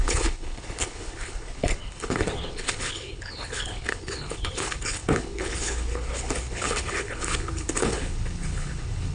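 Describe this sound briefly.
Cardboard parcels being handled and cut open with scissors: scattered knocks and taps of cardboard, with snipping and tearing of the packaging.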